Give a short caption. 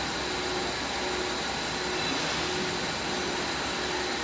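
Profile knife grinder running while the knives on a cutterhead are ground against its wheel: a steady machine hum and hiss.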